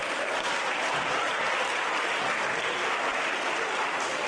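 Audience of students and staff applauding, a dense, steady clapping.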